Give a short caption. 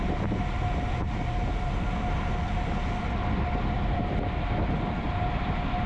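Steady rush of wind and road noise from a bicycle being ridden at speed.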